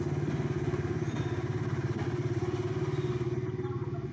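A small engine running steadily, a low throb with a fast, even pulse, easing off a little near the end.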